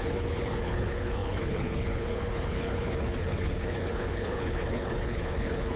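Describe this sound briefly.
All-terrain vehicle's engine running steadily under way.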